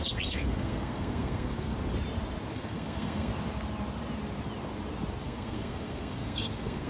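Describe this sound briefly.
Outdoor ambience with a steady low rumble, and a small songbird calling.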